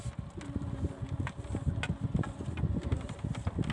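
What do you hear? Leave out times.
Wind buffeting the microphone: an uneven low rumble throughout, with a faint steady drone beneath and a few light clicks.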